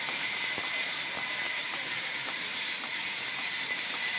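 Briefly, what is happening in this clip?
Sawmill band saw running while a log is fed past it on the carriage, a steady mechanical noise with a high-pitched edge.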